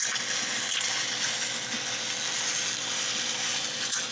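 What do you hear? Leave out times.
Small DC gear motors of a breadboard robot car running steadily as it drives over paper, with scattered clicks.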